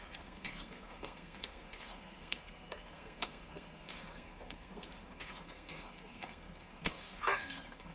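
A metal spatula scraping and knocking against an aluminium kadai as a simmering curry is stirred, in irregular strokes about once or twice a second, with one longer scrape about three quarters of the way through.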